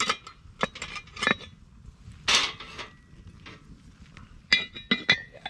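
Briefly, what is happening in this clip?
Irregular metal clinks and clanks of a cast iron Dutch oven being handled.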